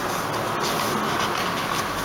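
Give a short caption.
Thick paper pages of a handmade junk journal being turned and handled by hand.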